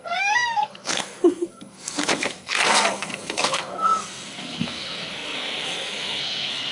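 A cat gives a short wavering meow, then clicks and knocks as a glass door is unlatched and pushed open. Once it is open, a steady outdoor hiss comes in.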